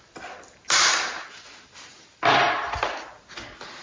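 Hands handling and pressing on a foam RC jet airframe on a table: two sudden knocks about a second and a half apart, each trailing off in about half a second, with a few faint taps in between.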